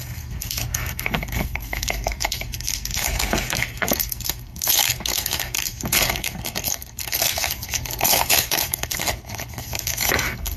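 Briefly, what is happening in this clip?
Silver foil trading card pack being torn open and crinkled by hand.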